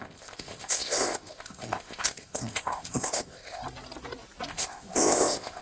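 Instant noodles slurped up from a sauce-coated bowl in four loud slurps, near the start, about half a second in, past the middle and near the end, with small wet mouth clicks between.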